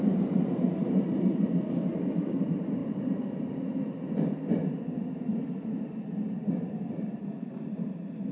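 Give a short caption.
Subway train running through a tunnel, heard from the front of the train: a steady rumble of wheels and motors that grows gradually quieter as the train slows.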